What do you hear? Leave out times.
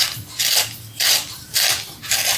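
Coloured pencil being turned in a pencil sharpener: a run of short rasping twists.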